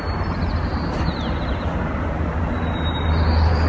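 Steady outdoor background noise: a constant low rumble with a hiss over it.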